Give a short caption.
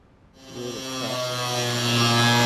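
A sharp knock.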